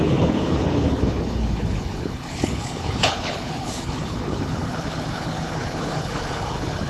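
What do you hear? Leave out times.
Hyundai 140LC-7A tracked excavator's diesel engine running.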